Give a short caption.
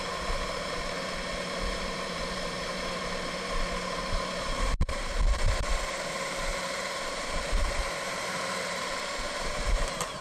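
KitchenAid electric hand mixer running, its wire beaters whisking egg whites and powdered erythritol in a glass bowl into stiff-peak meringue: a steady motor whine over a wet whisking noise, shifting in pitch a couple of times.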